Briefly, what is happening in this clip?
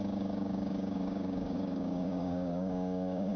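Beta RR 50cc enduro motorcycle's two-stroke engine running at steady road-riding revs.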